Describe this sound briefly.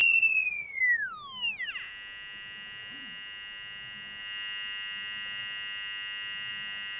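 Piezo buzzer driven with swept tones: a thin whistle glides down from very high to low.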